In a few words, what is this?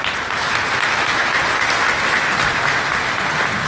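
audience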